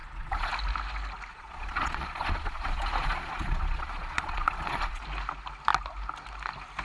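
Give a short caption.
Water sloshing and splashing against a sea kayak's hull as it is paddled, with wind rushing on the microphone.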